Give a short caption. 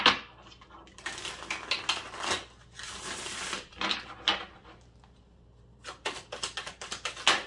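Tarot deck shuffled by hand: a sharp tap.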